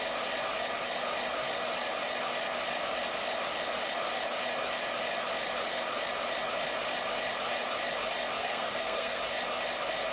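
iTeraCare handheld wand blowing warm air steadily: an even hair-dryer-like rush of air from its fan, with a steady low hum underneath.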